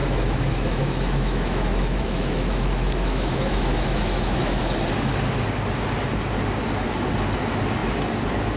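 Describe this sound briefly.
Classic muscle car engines running as the cars cruise slowly past one after another, a steady low engine rumble.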